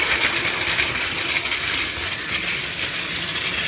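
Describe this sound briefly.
Battery-powered Plarail toy shinkansen trains running on plastic track: a small motor whirring under a fast, fine ticking rattle of wheels on the plastic rails.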